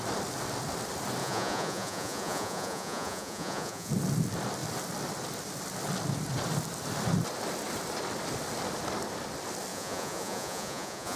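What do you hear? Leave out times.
Thunderstorm gust front.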